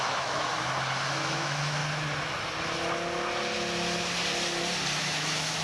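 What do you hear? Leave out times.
Car engines revving and tyres hissing through standing water as cars slide around a wet skid pad.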